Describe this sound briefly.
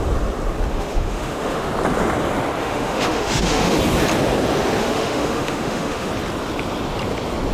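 Ocean surf washing steadily onto a sandy beach, with wind buffeting the microphone.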